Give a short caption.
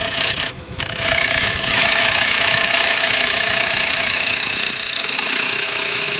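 A power tool working wood in long continuous runs, with a steady motor whine under the cutting noise.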